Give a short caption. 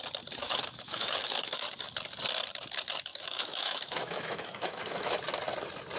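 Plastic toy trucks rolling over rough ground, their wheels and loose loads rattling and clicking in a fast, irregular clatter.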